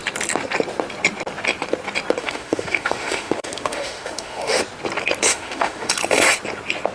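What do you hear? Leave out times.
Close-miked eating sounds of noodles in black soybean paste: chewing with many small clicks and smacks, and slurping.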